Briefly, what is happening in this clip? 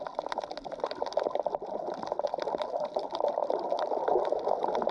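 Underwater sound from a camera just below the surface over a shallow coral reef: a steady crackling, bubbling water noise made of many fine clicks.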